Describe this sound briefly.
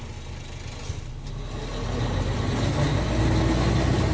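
Heavy truck's diesel engine idling low.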